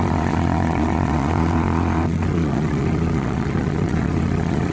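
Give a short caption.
Royal Enfield Bullet's single-cylinder engine running as the motorcycle is ridden along a road: a loud, deep, steady beat, with a few brief changes in the note.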